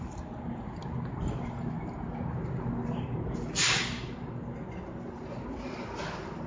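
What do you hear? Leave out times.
Amtrak passenger train pulling slowly into a station platform: a steady low rumble and hum.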